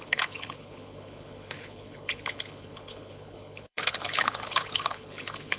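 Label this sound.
water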